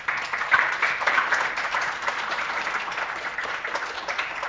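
Audience of children and adults applauding, starting sharply and slowly dying down toward the end.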